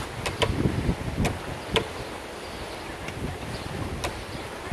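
Wheelchair rolling over brick paving: a low, uneven rumble with a few irregular sharp clicks and knocks, most of them in the first two seconds.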